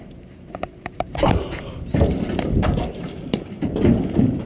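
Platform tennis rally: sharp knocks of paddles striking the ball, the loudest about one and a half seconds in, with a few fainter knocks around it.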